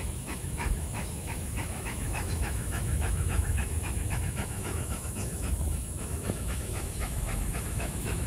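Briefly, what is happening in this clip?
Borzoi panting in a quick, even rhythm while it noses in the mud.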